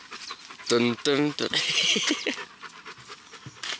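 A Doberman panting.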